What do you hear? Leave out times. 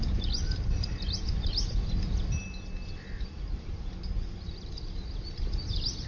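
Small birds chirping in repeated bursts of quick, high notes.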